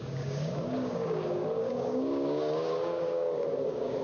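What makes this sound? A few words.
car engine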